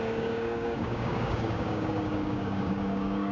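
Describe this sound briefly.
BMW Z3 2.8 Coupé's straight-six engine running hard, heard from inside the cabin, its note dipping and climbing again several times as the car accelerates, lifts and brakes for corners.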